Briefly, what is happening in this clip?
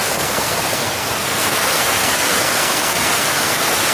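Steady rush of water from a small cascading creek, a shallow stream tumbling over mossy rocks.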